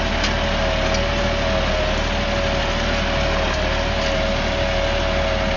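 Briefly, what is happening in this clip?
Massey Ferguson 9500 tractor's diesel engine running steadily under load as it pulls a three-bottom mouldboard plough deep through the soil, with a steady high whine above the engine note.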